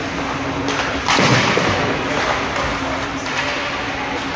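Ice hockey game sounds in an arena: a steady background hum and one sharp bang about a second in, from play on the ice such as a puck or player hitting the boards.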